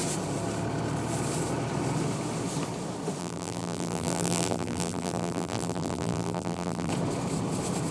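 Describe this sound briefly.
A vehicle driving slowly along a gravel road: a steady engine and tyre rumble.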